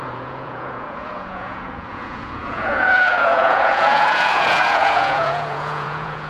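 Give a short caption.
Cars driven hard on a track, the camouflaged MINI Clubman prototype among them.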